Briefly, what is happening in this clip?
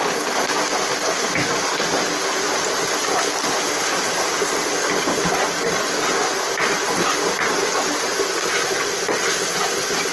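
Onions and green chillies sizzling in oil in a non-stick frying pan, with a spatula scraping and knocking against the pan as they are stirred.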